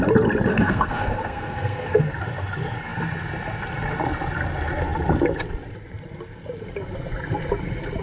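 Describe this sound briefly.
Scuba regulator breathing heard underwater.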